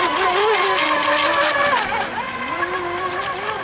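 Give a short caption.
Electric motors of radio-controlled Eco Expert racing model boats whining at speed.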